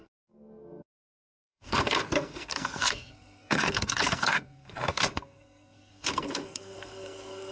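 Several quick bursts of sharp clicking and clattering, about four groups, starting about two seconds in after a near-silent pause. A faint steady hum follows near the end.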